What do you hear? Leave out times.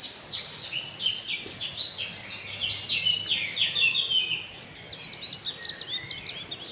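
Songbirds singing in an early-morning chorus.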